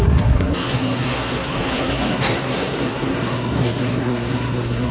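A low vehicle rumble cuts off abruptly under a second in. It gives way to a steady low mechanical hum with a faint hiss.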